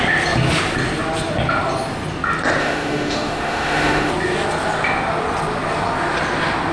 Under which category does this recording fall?
Sound effects > Natural elements and explosions